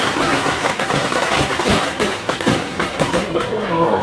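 A rapid, irregular string of firecrackers crackling and banging, some bangs sharper and deeper than the rest, with crowd voices underneath.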